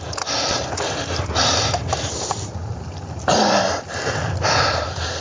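A cyclist breathing hard in irregular gasps during a flat-out effort on a gravel bike, over a low rumble of wind and tyre noise on a gravel track.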